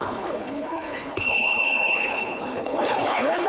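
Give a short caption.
Air volleyball rally: hands striking the light inflatable ball with sharp slaps and thuds, over the shouting and calls of players and spectators.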